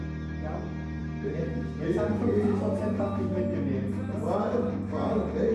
Frohnhausen, Essen, Deutschland - anyway
anyway, berliner str. 82, 45145 essen
17 May 2010, 23:18